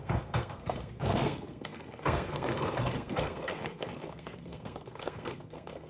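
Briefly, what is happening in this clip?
Brittle dehydrated vegetable pieces clicking and clattering as they are handled off the drying trays and dropped into a plastic zip-top bag.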